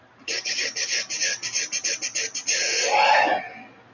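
A man's breathy, stifled laugh: a quick run of about a dozen short breath pulses, then a longer voiced exhale about three seconds in.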